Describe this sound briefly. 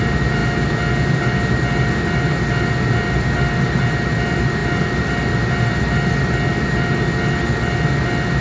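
Kintetsu 3200 series electric train standing at a level crossing, its on-board equipment giving a steady hum, while the crossing's alarm rings on with a steady repeating tone.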